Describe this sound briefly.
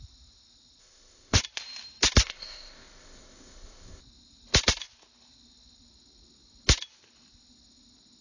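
LCS SK-19 .25-calibre PCP air rifle firing single shots.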